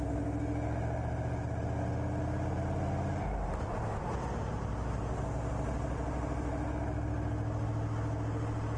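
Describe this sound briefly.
Toyota Land Cruiser 79 Series 4.5-litre turbo-diesel V8 pulling away and driving on, heard through its twin 3-inch stainless steel mandrel-bent exhaust.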